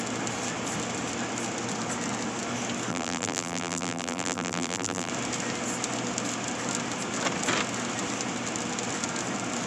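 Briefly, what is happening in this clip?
Steady road and engine drone heard inside a car's cabin while driving on a wet road.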